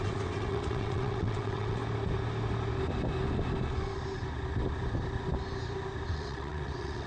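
Yamaha Niken GT's three-cylinder engine running steadily as the bike rolls along at low speed. The engine note drops about two and a half seconds in as it eases off, with a few light clicks around then.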